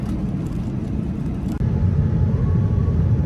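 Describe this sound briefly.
Steady low rumble of an airliner cabin in flight.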